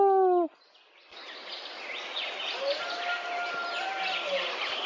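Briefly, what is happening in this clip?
Dingo howling.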